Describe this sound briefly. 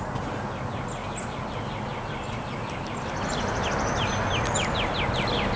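Outdoor ambience of steady low background noise with birds chirping.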